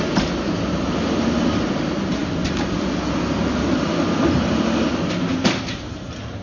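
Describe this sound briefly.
Automated side-loader garbage truck working: its diesel engine revs up and falls back in repeated cycles as the hydraulic arm lifts and dumps curbside carts, with a few sharp knocks of a cart against the hopper.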